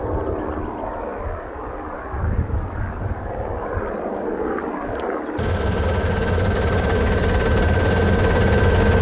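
Light helicopter in flight, its rotor beating over the steady engine noise. About five seconds in, the sound cuts to the louder noise inside the helicopter's cabin, with a steady high whine over the rotor beat.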